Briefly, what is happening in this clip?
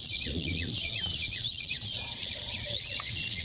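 Birds chirping and calling over a steady high insect hum in an open pasture, with short repeated chirps all the way through.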